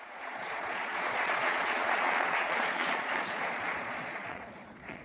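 Audience applauding. It starts abruptly and fades out over the last two seconds or so.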